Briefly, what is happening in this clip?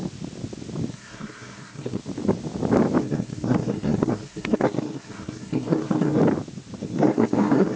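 Strong, gusty wind buffeting the microphone on an exposed hilltop, a loud low rumble that surges and eases in gusts.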